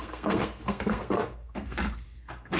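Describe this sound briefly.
Rustling, crackling and light knocking of items being handled and shifted in a plastic storage bin while packing.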